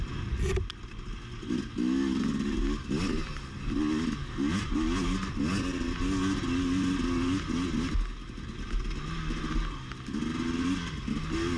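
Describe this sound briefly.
2017 KTM 250 XC-W two-stroke dirt bike engine revving, its pitch rising and falling constantly as the throttle opens and closes.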